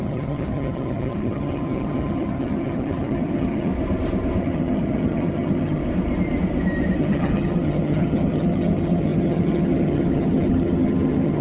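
A slow diesel-hauled train led by an EMD F3A locomotive rolling past, its diesel engine running with a steady pulsing and its steel wheels rolling on the rail, growing louder as it comes by. About six seconds in there is a short squeal of wheel on rail, followed by a sharp metallic click.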